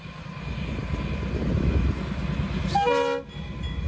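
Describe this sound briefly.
Diesel-electric locomotives hauling covered hopper cars past close by.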